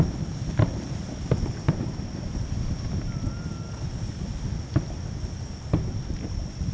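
Aerial fireworks shells bursting in a display: four sharp booms in the first two seconds, then two more about five and six seconds in, over a steady low rumble.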